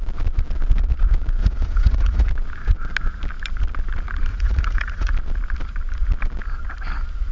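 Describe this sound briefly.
Mountain bike descending rough wet singletrack at speed: wind rushing over the camera microphone as a constant low rumble, with frequent sharp clicks and knocks as the bike rattles over rocks and bumps.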